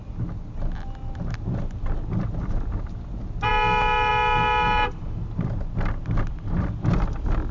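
Vehicle horns in traffic: one long horn blast lasting about a second and a half, then four quick short toots near the end, over the steady low rumble of road and engine noise from a moving vehicle.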